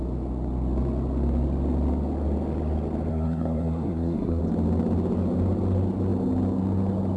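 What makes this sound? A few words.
engine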